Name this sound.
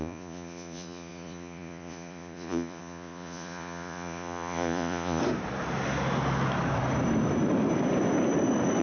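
tram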